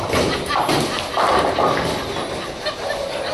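Bowling ball crashing into the pins early on, a sharp clatter of pins, amid the din of a busy bowling alley with people's voices and a loud call or shout about a second in.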